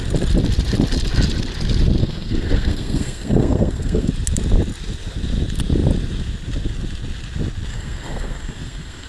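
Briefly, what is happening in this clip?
A bicycle riding over a bumpy packed-snow road, heard from a handlebar-mounted camera.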